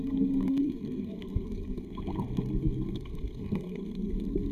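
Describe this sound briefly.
Muffled underwater sound picked up through a camera's waterproof housing.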